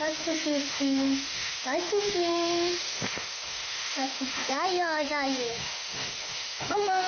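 A small child's high voice making four or five short calls and rising squeals, one of them "bye", over a steady sizzling hiss of food cooking on a gas stove.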